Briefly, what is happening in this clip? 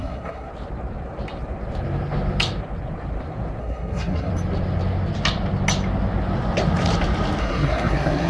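Forklift engine running, with scattered clanks and knocks.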